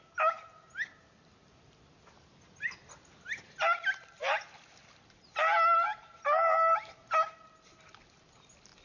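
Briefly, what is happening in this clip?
Beagles barking and baying in short, repeated bursts, the hounds on a rabbit's scent trail.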